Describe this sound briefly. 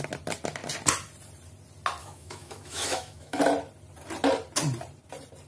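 Hands handling a plastic RC car body.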